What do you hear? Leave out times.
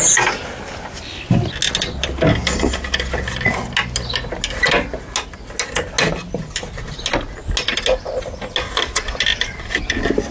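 Plastic bumper bracket strip on a VW T4 being worked loose by hand and pulled off the metal bumper bar.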